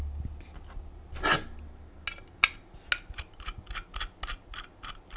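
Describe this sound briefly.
Small screwdriver backing the screws out of a numpad's metal case.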